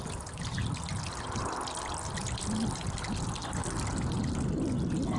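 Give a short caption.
Garden pond waterfall: several thin streams of water trickling off a mossy stone lip and splashing into the pond, with wind on the microphone.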